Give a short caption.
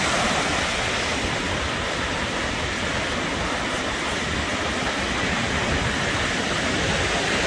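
Surf breaking and washing up the beach in a steady rush, with wind rumbling on the microphone.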